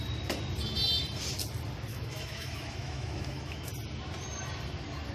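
A hand-held metal chain swung about, giving a few sharp clicks and a brief high metallic ring about half a second in, over a steady low rumble.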